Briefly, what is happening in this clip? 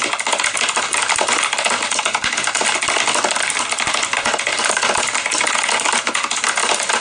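Continuous fast typing on a Tronsmart TK09R full-size mechanical keyboard with clicky Outemu blue switches: a rapid, unbroken run of sharp key clicks.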